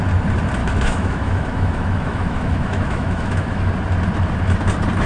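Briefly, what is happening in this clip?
Scania OmniLink CL94UB city bus.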